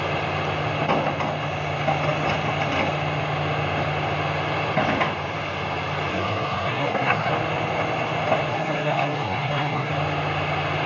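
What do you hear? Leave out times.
XCMG XE370CA hydraulic excavator's diesel engine running steadily under load while the boom and bucket work.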